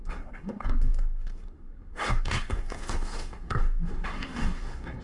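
Sealed trading-card box being ripped open: its wrapping and cardboard torn and crinkled in a run of short rips from about two seconds in, after a few light knocks as the box is handled.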